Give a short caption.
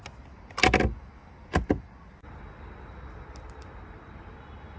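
Scattered small clicks and rattles of hands handling a minivan's tyre valve cap, fuel filler door and filler cap.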